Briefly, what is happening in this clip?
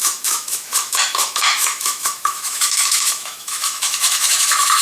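A toothbrush scrubbing the shotgun's fore-end iron around its springs, its bristles scratching in rapid back-and-forth strokes.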